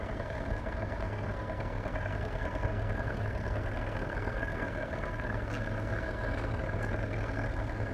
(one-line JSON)
{"title": "Nea Fokea, Chalkidiki, Greece - wharf", "date": "2014-08-05 20:39:00", "description": "Wharf (Nea Fokea Chalkidiki)", "latitude": "40.13", "longitude": "23.40", "altitude": "4", "timezone": "Europe/Athens"}